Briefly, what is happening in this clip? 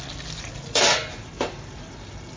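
Metal spatula stirring and clanking against a metal wok of chicken liver igado, over a steady simmering sizzle.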